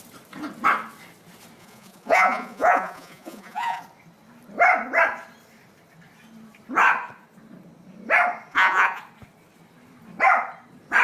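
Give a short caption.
Maltese dogs barking over and over, sharp short barks that come singly, in pairs and in quick runs.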